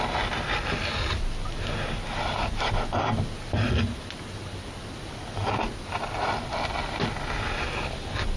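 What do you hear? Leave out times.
Kitchen knife slicing and scraping through a raw largemouth bass fillet on a cutting board to cut out the pin-bone strip: short, uneven scraping strokes broken by several sharp knocks.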